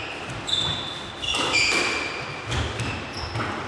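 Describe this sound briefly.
Squash rally: the ball struck again and again by rackets and smacking off the court walls, with short high squeaks of shoes on the court floor between the hits.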